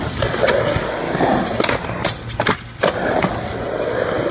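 Skateboard wheels rolling on concrete skatepark ramps, with a series of sharp clacks from the board, about seven of them in the first three and a half seconds.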